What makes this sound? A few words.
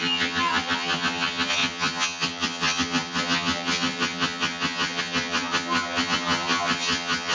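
paintball marker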